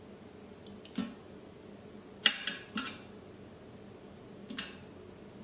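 Kitchen tongs clacking against a stainless steel pressure-cooker inner pot while chicken thighs are moved around in sauce: a handful of short sharp clicks, the loudest about two seconds in with two quick ones after it, and another near the end.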